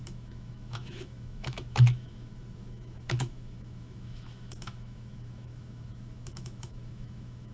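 Typing on a computer keyboard: scattered, irregular keystrokes, with two louder clicks about one and a half and three seconds in, over a low steady hum.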